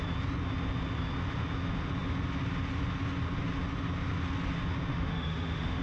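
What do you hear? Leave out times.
Brushless motors and propellers of a multirotor drone, heard from a camera mounted on its frame: a loud, steady hum with a higher whine over rushing air.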